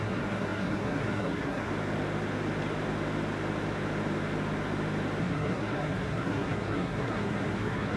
hohensaaten/oder: east lock - the city, the country & me: generator
generator of the east lock
the city, the country & me: january 4, 2016